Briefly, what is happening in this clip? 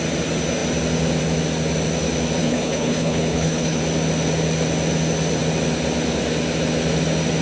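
Canadair CL-415 water bomber's twin turboprop engines heard from inside the cockpit: a steady drone with an even, low propeller hum and a faint high whine.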